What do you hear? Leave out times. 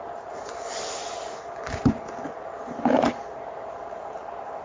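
Sharp plastic clicks and taps as a clear acrylic stamp block and plastic-cased ink pads are handled and set down on a craft mat.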